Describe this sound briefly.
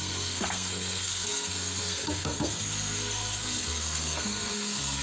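Tomatoes, onions and shallots sizzling steadily as they sauté in a pot.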